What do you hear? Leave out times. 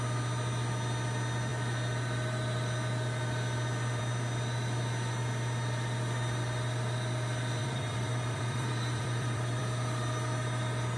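Mori Seiki Duracenter 5 CNC vertical machining center running with its spindle and drives powered up.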